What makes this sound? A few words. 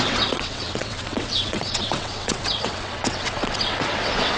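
footsteps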